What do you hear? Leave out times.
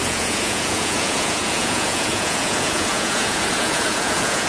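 Stone-crushing plant running: a jaw crusher belt-driven by an electric motor, with conveyor belts carrying crushed stone, makes a loud, steady noise.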